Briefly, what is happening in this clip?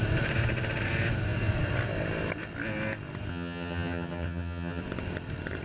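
KTM 300 XC single-cylinder two-stroke dirt bike engine running hard at race pace.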